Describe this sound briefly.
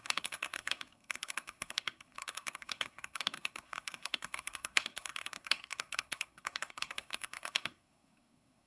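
Fast typing on a Royal Kludge RK H81 mechanical keyboard with factory-lubed Sky Cyan switches, plate-mount stabilizers and ABS keycaps: a dense stream of key clacks.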